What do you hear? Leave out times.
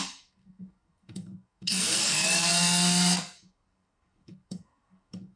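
Battery-powered drill driving woodscrews into plywood and 2x4 lumber.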